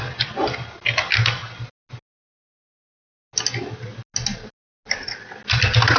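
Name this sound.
computer keyboard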